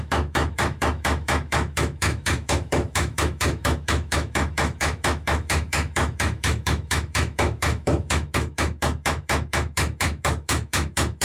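Hammer rapidly striking a copper rivet through the lapped wooden planking of a dory, riveting the plank: a long, even run of sharp taps, about four a second, a little softer near the end.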